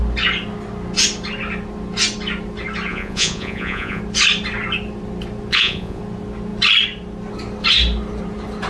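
Pet budgerigars giving short, sharp chirps about once a second, a dozen or so in all, the loudest a little past the middle.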